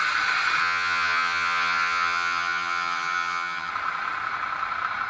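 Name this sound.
model train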